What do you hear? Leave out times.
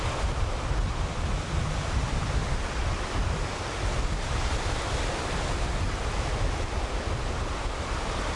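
Sea surf breaking and washing up the beach in a continuous rush, with wind rumbling on the microphone underneath.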